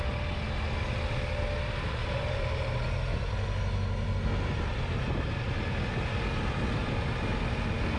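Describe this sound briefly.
Kubota M7-173 tractor's 6.1-litre four-cylinder diesel engine running steadily as the tractor passes close by.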